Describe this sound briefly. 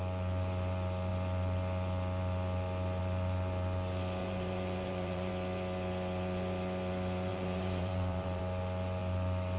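Small 52cc 3hp two-stroke outboard motor running at a steady, unchanging speed as it pushes an aluminium boat along.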